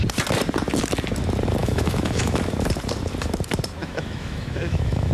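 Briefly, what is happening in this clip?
A heavy ball rolling over asphalt: a steady low rumble peppered with many small clicks and knocks.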